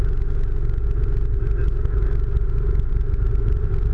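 Single-engine light aircraft's propeller engine running steadily, a loud, even drone heard inside the cockpit as the plane rolls along the ground.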